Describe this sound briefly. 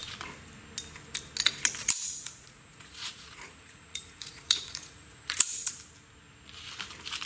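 Metal jaws of a valve seat puller head clinking against one another and against the head's housing as they are picked up one at a time and slid under an O-ring into their groove. It comes as irregular sharp clicks and clinks, a few of them louder.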